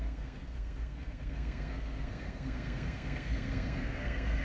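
Wind noise on the microphone of a paraglider in flight: a steady low rumble of rushing air.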